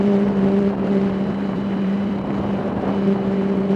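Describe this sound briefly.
RC airplane's motor and propeller droning, heard from a camera mounted on the plane, with wind rushing over the microphone.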